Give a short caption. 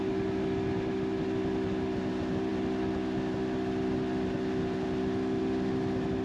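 Bass boat's outboard motor running steadily at speed, the boat up on plane during its first test run after restoration.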